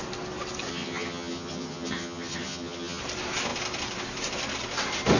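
Light scattered clinks of kitchen utensils over a steady low hum, with one loud knock near the end.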